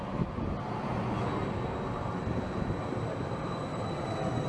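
A Siemens Combino low-floor tram rolls past close by: its wheels rumble on the rails, and about a second in a steady high-pitched whine starts and holds on.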